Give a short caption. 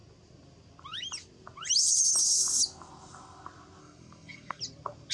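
Baby macaque crying in distress.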